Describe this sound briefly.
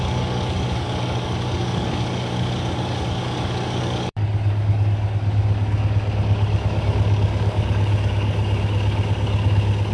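Massey Ferguson 135's four-cylinder gasoline engine idling steadily, running smooth now that its ignition points have been replaced and gapped after it had no spark.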